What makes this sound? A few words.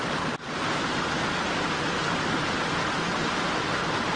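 stream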